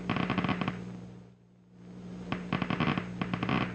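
Action potentials of a single complex cell in a cat's primary visual cortex, picked up by a microelectrode and played through a loudspeaker as rapid crackling clicks. They come in two bursts, one just after the start and a longer one from about two and a half seconds in, over a steady low hum. Each burst is the neuron firing as the bar of light falls within its receptive field.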